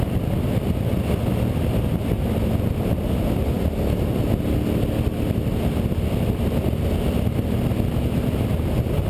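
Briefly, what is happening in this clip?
Honda Varadero 1000's carbureted V-twin engine running while under way on the road, with a heavy rush of wind on the on-board microphone. The engine note drifts up and down a little now and then.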